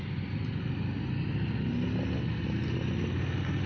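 Harley-Davidson Road Glide ST's Milwaukee-Eight 117 V-twin running under throttle as the bike accelerates out of a roundabout, its note slowly getting louder, over a steady rush of wind and road noise.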